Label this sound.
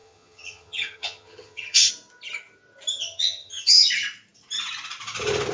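parrot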